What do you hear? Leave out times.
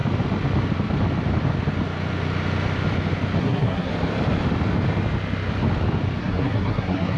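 Harley-Davidson Pan America Special motorcycle's V-twin engine running at a steady cruise on a gravel road, under a constant rush of tyre and wind noise.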